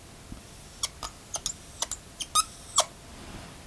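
Dry-erase marker squeaking faintly on a whiteboard as the lines of a square-wave pulse are drawn: about nine short squeaks, bunched between one and three seconds in.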